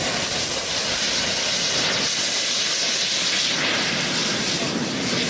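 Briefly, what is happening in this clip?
Radio-controlled model aircraft engines running over a broad rushing sound.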